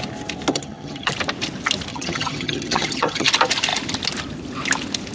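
Fishing net being paid out over the side of a wooden canoe: scattered light clicks and knocks as the net and its floats rub and tap against the hull, over a steady low background rush.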